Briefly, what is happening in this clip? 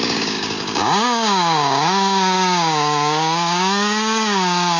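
Two-stroke gasoline chainsaw cutting through a coconut palm trunk, its engine note wavering up and down as the bar loads and unloads in the cut.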